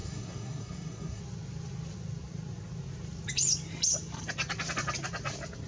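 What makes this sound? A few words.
monkey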